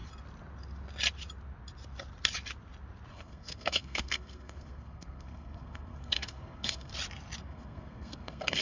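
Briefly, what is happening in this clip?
A metal hand trowel digging into crumbly soil.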